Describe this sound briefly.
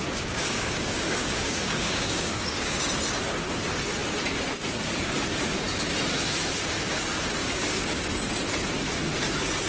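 Freight train of tank cars and covered hoppers rolling past: a steady heavy rumble of steel wheels on rail.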